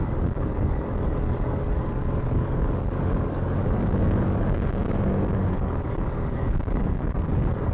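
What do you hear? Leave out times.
2010 Triumph Bonneville T100 motorcycle riding at road speed: its parallel-twin engine running under loud, steady wind rush on the microphone.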